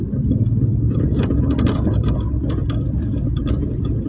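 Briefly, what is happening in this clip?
Car running along a street, heard from inside the cabin: a steady low rumble of engine and road noise.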